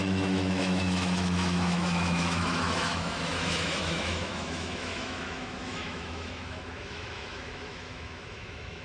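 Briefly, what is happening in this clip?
de Havilland Canada DHC-6 Twin Otter's twin PT6A turboprops passing low overhead on approach.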